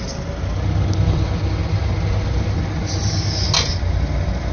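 Forklift engine idling with a steady low rumble, with a short hiss and a sharp click about three and a half seconds in.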